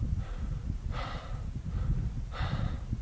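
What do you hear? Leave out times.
A climber breathing hard and fast at about 6000 m altitude after a strenuous climb with a heavy pack.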